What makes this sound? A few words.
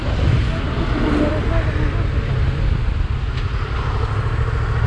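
motorcycle engine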